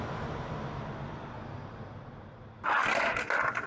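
A fading hiss, then about three seconds in a loud crash followed by a quick run of sharp cracks and clatters as a toy RC car smashes into something.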